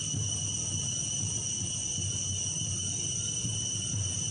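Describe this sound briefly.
Insects droning steadily at one high, unchanging pitch, with a low rumble beneath.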